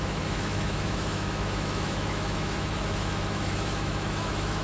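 Engine of a wooden passenger boat running steadily while underway, a low even drone with a steady hiss over it.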